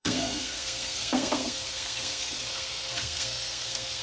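Beaten eggs sizzling in hot oil in a nonstick pan as they are pushed around with a silicone spatula: a steady frying hiss. A brief louder sound comes about one and a half seconds in.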